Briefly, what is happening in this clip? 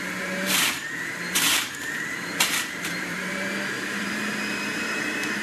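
Breville BJE510XL centrifugal juicer motor running with a steady whine as leftover pulp is re-juiced.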